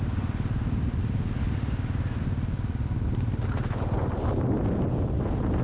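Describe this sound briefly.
Motorcycle engine running steadily at riding speed, with wind rushing over the microphone.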